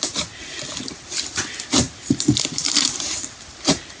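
Gel-glue slime packed with shredded foam being kneaded and squeezed by hand: faint, irregular crackling and popping, with a few louder squelches about one and a half and three and a half seconds in.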